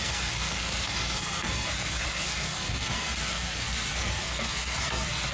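Chicken and vegetables in soy sauce and cornstarch slurry sizzling in a frying pan while a spatula stirs through them, with a few light scrapes and taps.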